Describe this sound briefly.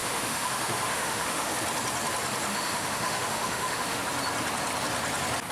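Tour boat's engine running steadily at cruising speed, a low even chugging under the hiss of water rushing past the hull.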